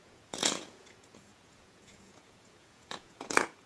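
Hands handling a cable float switch and its cord: a short rustling scrape about half a second in, then a quick cluster of rustles and clicks near the end.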